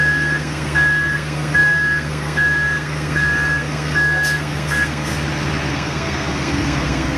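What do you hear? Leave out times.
Asphalt distributor truck backing up.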